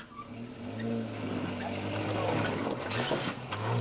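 Lifted mini 4x4's small engine revving under load as it crawls over rocks. Its tyres scrabble and grind on the rock, loudest about three seconds in.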